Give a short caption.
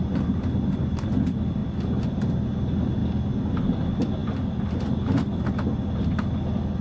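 Passenger train running along the track, heard from inside the carriage: a steady low rumble.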